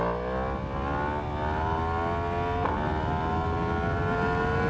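Yamaha MT-10's crossplane inline-four engine accelerating hard, its pitch climbing steadily as the revs rise, over a low rumble of wind noise on the helmet-mounted camera's microphone.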